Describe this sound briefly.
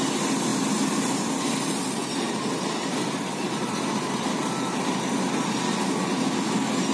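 Diesel engines of a dump truck and a wheel loader running steadily.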